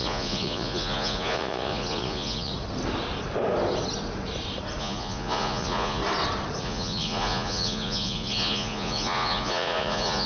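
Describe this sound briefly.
Outdoor ambience with birds chirping, under a steady low hum.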